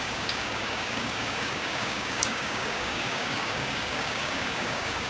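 Steady rain falling on leafy plants and wet ground: an even hiss with two sharper ticks, one near the start and a louder one about two seconds in.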